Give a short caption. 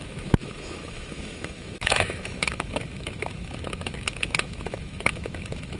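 Wood campfire crackling, with scattered sharp pops over a steady low hiss.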